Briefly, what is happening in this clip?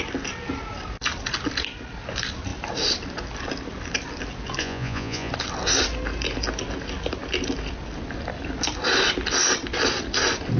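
Close-miked eating: chewing and slurping noodles in spicy chili-oil broth.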